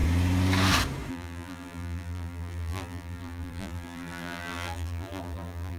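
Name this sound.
car engine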